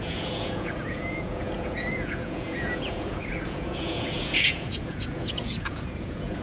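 Baby long-tailed macaque giving a burst of sharp, high squeals about four and a half to six seconds in, the loudest sound here, with short high chirps scattered throughout over a steady low background hum.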